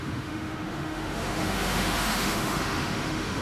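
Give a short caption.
Steady outdoor traffic noise, with a vehicle passing close by.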